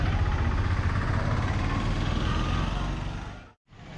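Street traffic noise: vehicle engines and road rumble. It drops out suddenly just under four seconds in and fades back up over about a second.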